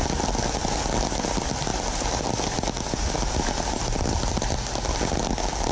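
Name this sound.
rain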